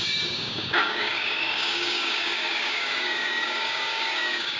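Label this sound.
chop saw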